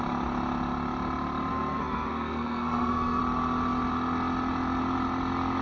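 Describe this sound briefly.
Go-kart engine running under way, its pitch slowly rising and falling with the throttle, with a few short knocks mixed in.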